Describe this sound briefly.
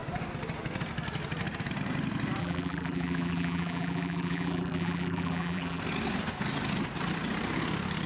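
1926 Indian Scout V-twin motorcycle engine running loud and steady inside the wooden drome.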